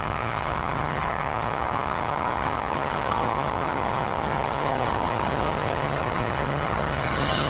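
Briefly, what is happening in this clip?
DB Cargo Class 66 diesel-electric locomotive running light engine.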